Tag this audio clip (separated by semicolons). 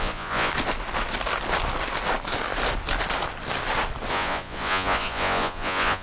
walk; gravel; people; path; steps; stones; walking